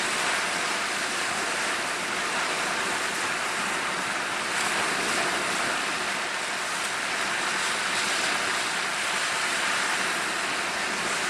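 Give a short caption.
Small waves breaking against a rock breakwater and washing up a sandy shore.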